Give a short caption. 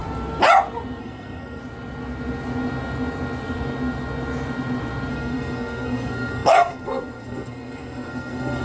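Japanese Spitz barking: six short single barks.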